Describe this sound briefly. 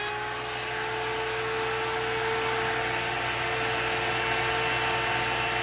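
Porter-Cable 690 router in a router table, running with a steady high whine as its bit cuts a round-over along the edge of a wooden panel, with the hiss of the cut over the motor's tone.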